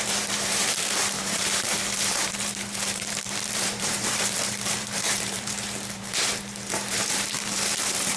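Clear plastic bag wrapped around a folded garment crinkling as it is handled, in irregular crackles with a sharper rustle about six seconds in.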